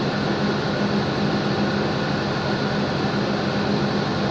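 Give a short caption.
State Railway of Thailand diesel-electric locomotive No. 4118 idling while stopped at a platform: a steady engine drone with a strong hum, unchanging throughout.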